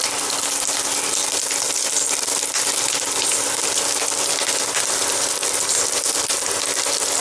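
Breaded patties sizzling in shallow oil in a nonstick frying pan on an induction cooktop, with frequent sharp crackles and pops over a steady hum. The sound cuts off abruptly near the end.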